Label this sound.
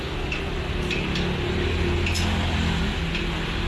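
road traffic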